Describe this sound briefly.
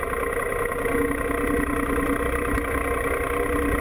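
John Deere 2305 compact tractor's three-cylinder diesel engine running steadily, heard up close from the tractor itself.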